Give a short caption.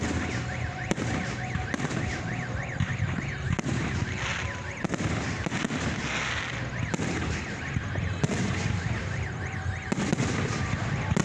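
Fireworks display: aerial shells bursting one after another, with a steady run of bangs and crackling.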